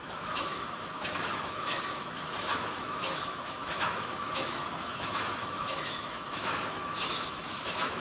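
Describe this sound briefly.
Full-automatic welded wire mesh panel machine running its welding and mesh-pulling cycle.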